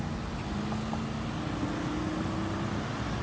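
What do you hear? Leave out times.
Road traffic: cars driving past on a multi-lane street.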